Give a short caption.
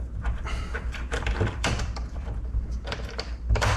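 Light clicks and taps of a hand precision driver with a socket bit turning small bolts out of a plastic instrument cluster housing.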